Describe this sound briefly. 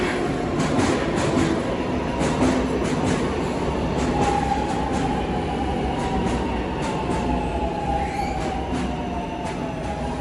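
Milan Metro Line 1 train arriving at an underground platform: a loud rush of steel wheels with rapid clicks over the rails.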